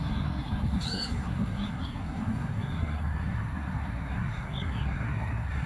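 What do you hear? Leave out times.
Northern lapwings calling in flight: a series of short, arched, wheezy calls.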